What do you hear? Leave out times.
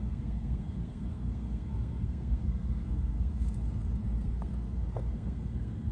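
Steady low rumble.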